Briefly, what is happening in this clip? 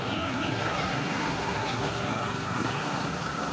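A motor vehicle engine running steadily.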